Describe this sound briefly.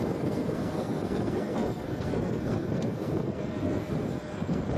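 Deutz-Fahr tractor running steadily under load while it works the soil with a Grimme GR 360 rotary tiller, with wind rushing over the microphone.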